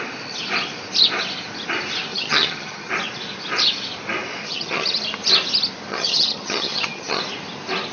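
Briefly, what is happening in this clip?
Small birds chirping.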